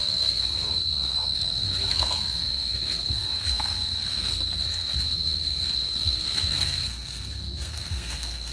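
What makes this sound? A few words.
insects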